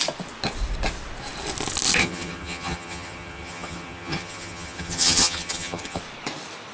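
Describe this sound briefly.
Irregular handling sounds: rustling, crinkling and tearing noises with scattered small clicks and knocks.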